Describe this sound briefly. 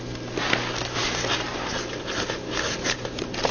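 Pentel PS315 mechanical pencil's 0.5 mm lead scratching across lined notebook paper as words are written, in quick, irregular strokes.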